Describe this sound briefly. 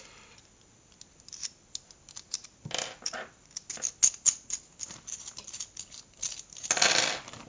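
Small metal tools clinking and rattling as a hand rummages for a screwdriver.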